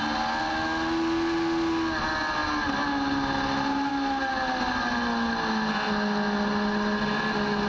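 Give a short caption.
Sport motorcycle engine at track speed, its pitch rising under acceleration and falling as the bike slows for corners, several times over, with brief breaks at gear changes.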